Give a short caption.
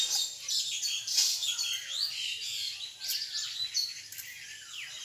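Birds chirping, many short rapid calls one after another, busiest and loudest in the later half.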